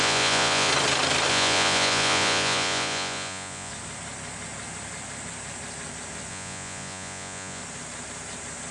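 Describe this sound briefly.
Diesel railcar engines of a KiHa 35-series train idling at a platform: loud and steady close beside the car.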